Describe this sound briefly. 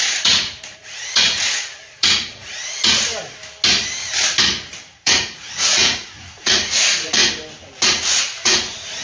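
Cylinder-honing machine polishing a tractor engine's cylinder sleeve.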